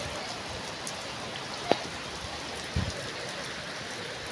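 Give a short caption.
Steady rain falling on a flat concrete rooftop, an even hiss of drops on the wet surface, with a few sharp single taps of drops hitting something harder.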